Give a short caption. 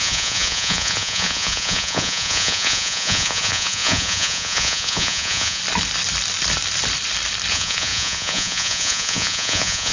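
Bamboo shoots, zha cai and scallions stir-frying in oil in a nonstick frying pan: a steady loud sizzle with the scrape of a wooden spatula turning the food.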